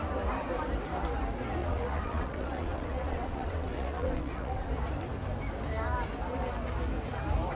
Fridays for Future demonstration is pasing-by, in a rather quiet passage at Haus der Kulturen der Welt.
(Sony PCM D50)